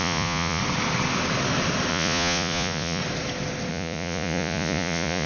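Heavy truck engine running steadily: a loud, even drone with a faint steady hum over it.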